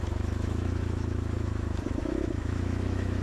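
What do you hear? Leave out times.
GPX Moto FSE 250 dirt bike's 250cc single-cylinder engine running at fairly low revs, its pitch wavering a little as the throttle changes.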